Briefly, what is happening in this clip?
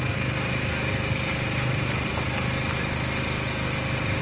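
A small engine running steadily, a continuous low drone with a pitched hum.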